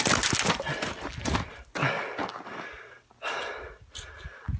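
A man breathing hard and gasping from exertion, several heavy breaths in a row, with scuffing noises through the first second and a half.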